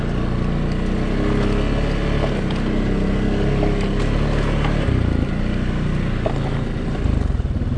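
Can-Am Outlander 700 ATV engine running with the throttle varying, its pitch rising and falling, with a few faint clicks.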